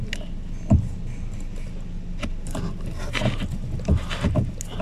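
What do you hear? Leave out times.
Short metal clicks and knocks, about ten, irregularly spaced, as the new steering intermediate shaft's universal joint is worked by hand onto the splined steering shaft, over a steady low hum.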